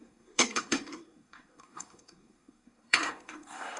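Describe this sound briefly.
A metal spoon clinking against a steel pot a few times.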